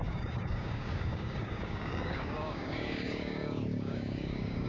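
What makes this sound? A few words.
motorcycle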